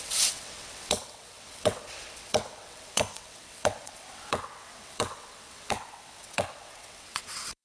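Hatchet chopping into a thin tree trunk: nine sharp, evenly paced strikes about two-thirds of a second apart.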